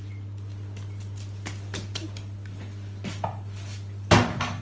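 Kitchen items knocking on a wooden tabletop: a few light clicks and taps, then one louder knock about four seconds in, over a steady low hum.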